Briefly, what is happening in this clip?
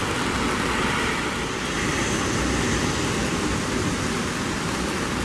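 Rolls-Royce Trent 700 turbofans of an Airbus A330-200F freighter running at taxi power.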